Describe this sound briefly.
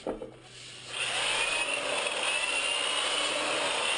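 Milwaukee 5540 sander/polisher running with a foam power pad, sanding the fiberglass surface of a surfboard: a steady motor whine over the rubbing of the pad.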